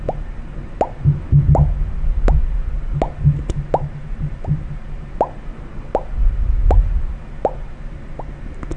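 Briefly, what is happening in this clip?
Wet mouth sounds close to the microphone.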